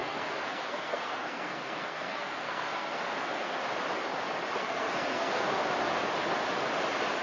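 Sea surf breaking on a beach: a steady rushing wash of waves that fades in at the very start and swells a little about four and a half to six and a half seconds in.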